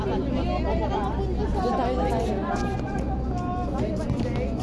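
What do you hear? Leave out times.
A volleyball being struck in a passing exchange.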